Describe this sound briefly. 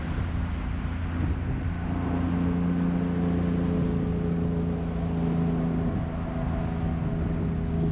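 Outboard motor running as the aluminium boat crosses choppy water, with wind buffeting the microphone and water rushing and slapping along the hull.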